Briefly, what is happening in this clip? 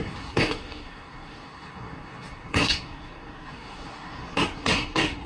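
A mallet hammering on the cylinder block of a seized, salt-corroded Yamaha Wave Blaster twin-cylinder two-stroke jet ski engine to drive it free of the pistons.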